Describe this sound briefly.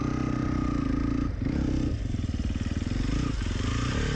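Sherco 300 SEF Factory dirt bike's single-cylinder four-stroke engine running under load, heard from the rider's seat, its pitch rising and falling as the throttle is opened and closed, with brief dips off the throttle.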